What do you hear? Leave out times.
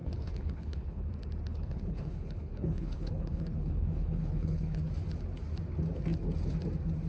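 Interior of a wide-area commuter bus under way: a steady low engine and road rumble.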